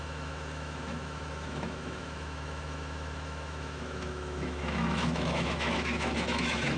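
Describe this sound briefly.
Caterpillar 277B compact track loader's four-cylinder turbo-diesel engine running steadily while its hydraulics raise the lift arms and curl the bucket.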